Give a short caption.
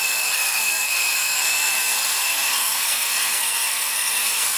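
Corded electric drill spinning a felt buffing wheel.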